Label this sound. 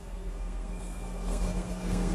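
diesel locomotive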